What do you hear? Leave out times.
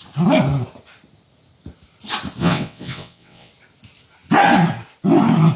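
Dachshund and another small dog play-fighting, growling and barking in short bursts, about six in all.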